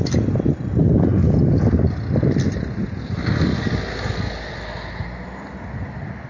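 Wind buffeting the microphone with a fluttering low rumble, while street traffic swells into a hiss about halfway through and fades away.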